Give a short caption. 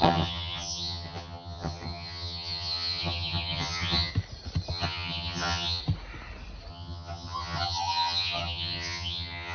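Songbirds trilling and chirping, with a few soft thumps and scuffles from puppies playing on dirt.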